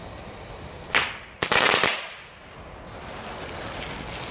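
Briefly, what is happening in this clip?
Small consumer firework going off: one sharp bang.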